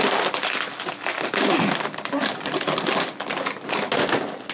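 Plastic snack bag of baked shrimp chips crinkling and crackling as it is tugged and pulled open, in irregular sharp crackles, the loudest about one and a half seconds in.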